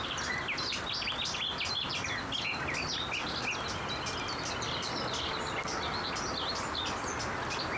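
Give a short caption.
Birds chirping and singing in quick, dense phrases over a steady background hiss.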